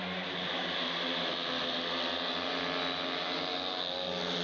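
Speedway motorcycles racing around the shale track, their 500 cc single-cylinder methanol-burning engines held at high revs in a loud, steady drone.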